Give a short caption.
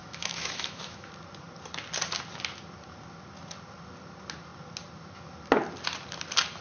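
Paper microwave popcorn bag crinkling and rustling in repeated bursts as it is pulled open by hand, with two sharp paper snaps.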